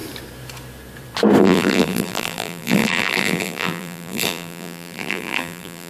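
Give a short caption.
Pistol cartridges being pressed one by one into a handgun magazine: a string of irregular small metallic clicks and clacks.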